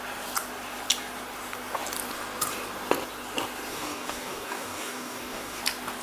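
Eating sounds: faint, irregular clicks and smacks from chewing and from fingers picking food off a steel plate, about ten in all.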